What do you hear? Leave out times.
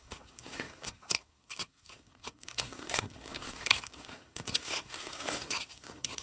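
A parang (machete) scraping and raking through rubbish-strewn soil, with irregular crunches and rustles of dry leaves and plastic and clinks of broken glass shards.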